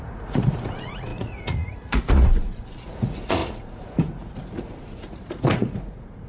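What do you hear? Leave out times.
Keys jangling and a door lock and door clicking and knocking as a front door is unlocked and opened.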